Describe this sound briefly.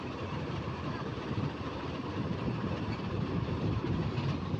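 Kartar 4000 combine harvester running at close range: a steady mechanical engine-and-drive noise with a busy rattling clatter.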